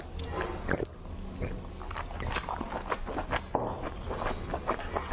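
Close-miked chewing and wet mouth sounds of someone eating grilled sausage skewers, with many short irregular clicks and smacks. A steady low hum runs underneath.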